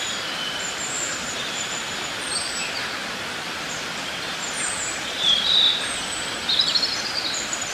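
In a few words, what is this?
birds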